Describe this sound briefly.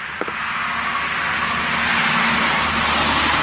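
Road traffic, a car passing by.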